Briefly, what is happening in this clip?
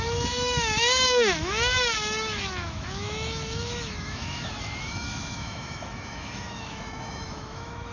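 Small brushless electric motor (DX2205 2300KV) and propeller of a radio-controlled paramotor buzzing in flight, its pitch wavering up and down as the throttle changes.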